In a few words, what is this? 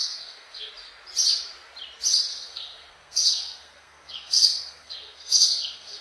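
house sparrow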